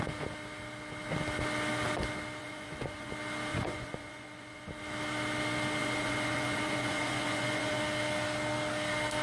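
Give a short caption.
Hand hammer striking hot steel on an anvil while forging a sword tip.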